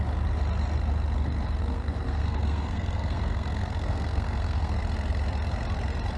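Antique tractor engine running under load as it pulls a weight sled, heard over a steady low hum that eases a little about halfway through.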